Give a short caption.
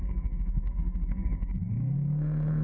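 Motorcycle engine running as the bike rides off and gets up to speed, its pitch rising and falling several times with the throttle and gear changes.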